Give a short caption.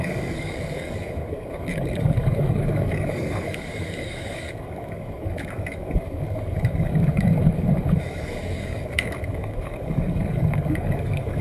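Scuba diver breathing through a regulator underwater.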